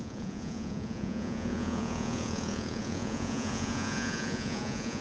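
Small winged dirt-track sprint cars racing past, their high-revving engines making a steady buzz, with one engine rising in pitch about three and a half seconds in as a car comes closer.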